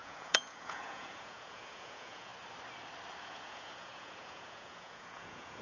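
Two sharp clicks less than a second apart, the second with a brief metallic ring, then a steady hiss of outdoor background.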